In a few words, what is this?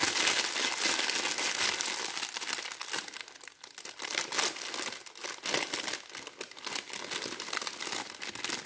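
plastic bag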